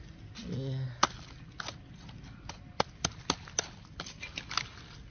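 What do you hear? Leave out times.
Irregular crackles and crunches of dry ground debris being stepped on or handled.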